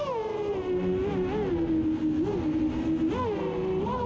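Six-inch FPV quadcopter's F80 2200KV brushless motors and propellers whining, heard from the camera on the quad. The pitch falls as the throttle comes off over the first two seconds, holds low, then rises briefly twice, the second time near the end, with throttle punches.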